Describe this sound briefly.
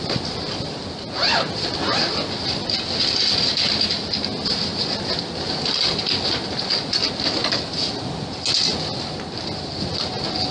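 Rustling of a nylon tent carry bag being rummaged through, with irregular sharp clicks and clacks as items such as tent pegs are pulled out and set down.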